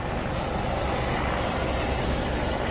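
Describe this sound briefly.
Military helicopter flying past with its rotor and engine running steadily.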